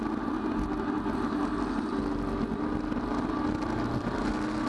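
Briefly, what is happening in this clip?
Datsun 510 race car's four-cylinder engine heard from inside the cockpit, running hard at high revs.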